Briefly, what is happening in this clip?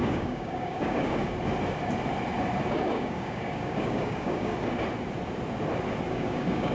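JR 313 series electric train running, heard from its cab: a steady rolling rumble with wheels clicking over rail joints and some wheel squeal on the curves.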